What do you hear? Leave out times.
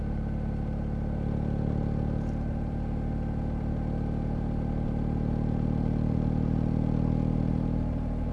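BMW R1250GS Adventure's boxer-twin engine running at a steady cruise while riding. The note swells and eases a little as the throttle changes.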